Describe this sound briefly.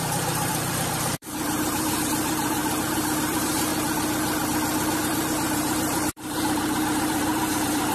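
Isuzu 4JB1 four-cylinder diesel engine running steadily on a bench test stand.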